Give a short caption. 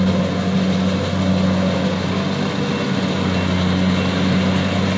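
Kubota DC70 combine harvester running steadily while cutting and threshing rice, its diesel engine giving a continuous low hum that throbs slightly.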